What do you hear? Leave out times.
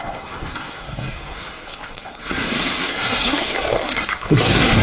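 Water pours and splashes from a large dinosaur's mouth as it drinks.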